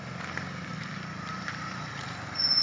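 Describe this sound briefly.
Small motorcycles passing close by on a concrete road, one after another.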